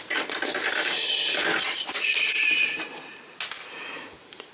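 Very sticky scribing tape being peeled from its roll and handled between the fingers: a noisy, crackling rip for about two seconds, with scattered clicks before and after.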